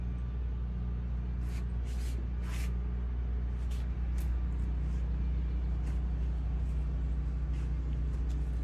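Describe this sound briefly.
Steady low mechanical drone of a running motor.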